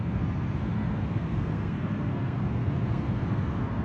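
Steady rumble and hiss of city traffic noise, with no distinct events.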